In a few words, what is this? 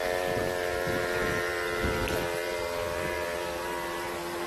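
RC boat motor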